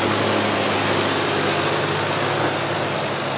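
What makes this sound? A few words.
tractor engine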